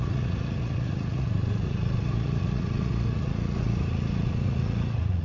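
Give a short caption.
Motorcycle engine running at low speed on a rough rocky dirt track, its note rising and falling with the throttle, with occasional knocks from the bike over stones.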